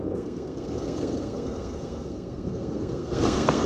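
Steady low outdoor rumble of a large gathered crowd and open-air ambience. About three seconds in it swells into a louder, brighter rush of noise.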